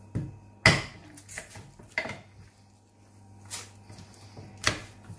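Kitchen knife knocking and tapping on a wooden cutting board while raw chicken is cut and trimmed: a handful of sharp knocks, the loudest about half a second in, over a steady low hum.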